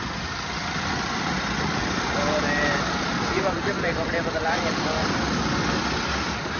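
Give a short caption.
Motorcycle engine running while the bike is ridden along the road, with wind noise rumbling on the microphone.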